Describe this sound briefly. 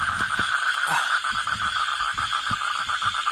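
A chorus of frogs calling steadily in a rapid pulsing trill, with a few soft low thumps underneath.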